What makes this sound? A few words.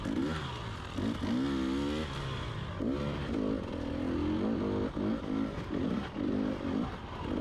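dirt bike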